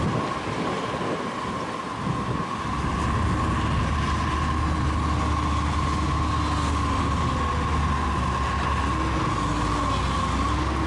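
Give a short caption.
Heavy diesel earthmoving machinery (bulldozer and excavators) working.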